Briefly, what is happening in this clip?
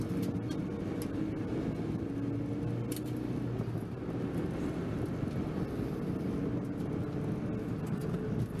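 Car engine running with tyre and road noise, heard from inside the cabin. The engine's pitch drifts gently up and down with speed, and there are a few light clicks now and then.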